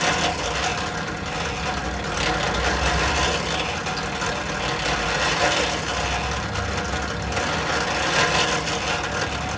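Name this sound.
drill press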